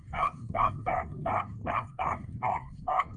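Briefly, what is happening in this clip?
Donkey braying.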